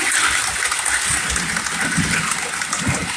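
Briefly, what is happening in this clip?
Model trains running on the layout's track: a faint, steady rattle scattered with light clicks.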